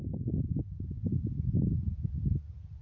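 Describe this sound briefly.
Wind buffeting the microphone.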